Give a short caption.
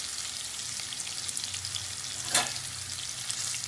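Sliced onions and green chillies sizzling steadily in hot oil in a nonstick kadai, frying toward brown, with a spatula scraping and clicking against the pan now and then.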